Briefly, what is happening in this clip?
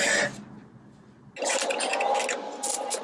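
Hands fitting metal side mounting brackets onto a car stereo head unit in its plastic dash trim bezel.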